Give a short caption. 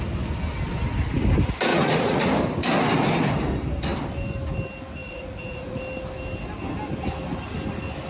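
Hydraulic pump of a car carrier trailer whining steadily as it lifts the big rear ramp door shut, its pitch creeping up before it cuts off.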